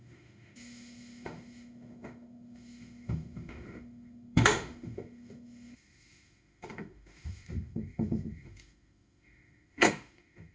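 Interior doors being pushed and worked open with bare feet: knocks, clunks and rattles of the wooden doors and their hardware. There is one sharp bang about four and a half seconds in, a run of quick knocks and rattles from the bifold closet door a couple of seconds later, and another sharp bang near the end as a doorknob is turned with the toes.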